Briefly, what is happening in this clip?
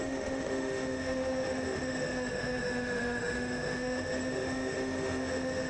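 Radio-controlled model airplane's motor and propeller, heard from on board: a steady droning whine over rushing air.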